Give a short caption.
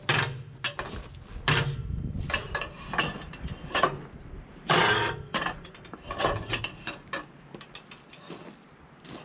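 Hand tools and steel lug nuts being worked on heavy-truck wheel studs: an irregular string of sharp metal clanks, knocks and clicks.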